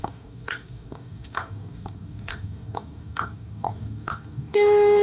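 A series of about nine short, dry clicks, a little under one a second, made by mouth. Near the end a child's voice sings one held note.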